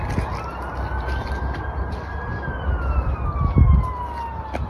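Emergency vehicle siren wailing, its pitch slowly falling, rising and falling again over several seconds, over a steady low rumble. A brief low thump comes about three and a half seconds in.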